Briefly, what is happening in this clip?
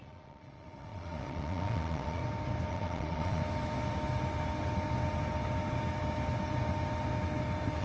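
GEU-40 diesel-electric locomotive idling at a standstill, its engine hum carrying a steady whine.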